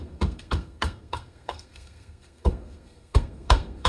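Hand axe chopping a green black walnut ladle blank held in the hand: quick sharp strokes, about three a second, with a pause of about a second midway.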